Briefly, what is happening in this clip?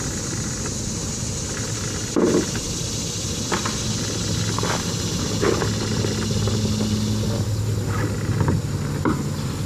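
Scattered knocks and taps of gear being handled in a kayak.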